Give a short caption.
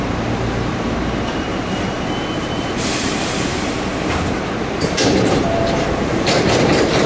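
Hankyu Kobe Line electric train standing at a station platform with its doors open.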